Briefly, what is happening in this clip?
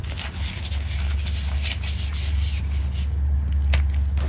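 Chalk blocks being crushed and crumbled by hand in loose chalk powder: dry crunching and crackling with a few sharp snaps, over a steady low hum.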